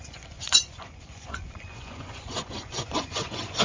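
Farrier's rasp working a horse's hoof: one sharp, loud stroke about a second in, then short regular strokes about three a second in the second half.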